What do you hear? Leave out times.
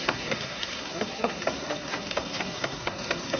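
Water boiling hard in a black iron pan on a gas burner.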